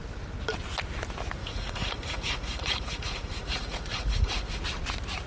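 Barbieri Visionair mini hand pump inflating a bicycle tyre: sharp clicks from the pump head on the valve about half a second in, then a quick, even run of pumping strokes, about four a second, each with a short rush of air.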